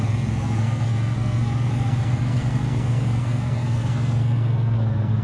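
ATV engine running steadily at an even, low pitch, recorded on board the quad as it rides along a muddy, puddled trail.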